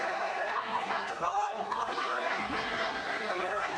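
Many voices talking and shouting over one another without a break: spectators and corner crews calling out during a cage fight.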